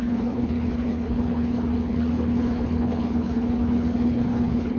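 Metro rail car running, heard from inside the car: a steady rumble with a constant hum.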